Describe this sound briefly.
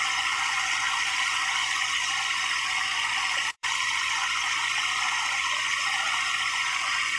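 Wheat thresher driven by a New Holland tractor, running steadily under load: a constant loud rushing whirr.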